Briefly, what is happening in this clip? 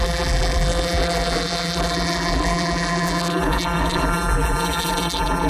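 Model airplane's motor and propeller whining steadily.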